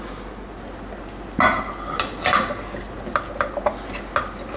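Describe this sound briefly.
Steel bowl knocking and clinking against a stainless steel mixer jar as chopped apple pieces are tipped in.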